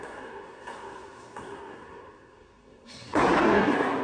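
Table tennis ball being played: a few faint taps, then about three seconds in a sudden loud hit that rings on in the echoing hall as the rally starts.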